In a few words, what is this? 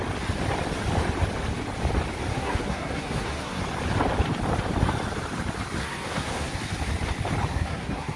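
waves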